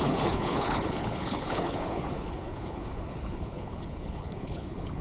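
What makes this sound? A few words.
ocean waves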